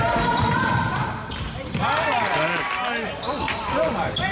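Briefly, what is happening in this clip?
Live basketball game sound in a gymnasium: a ball dribbling on the hardwood floor amid indistinct spectator and player voices.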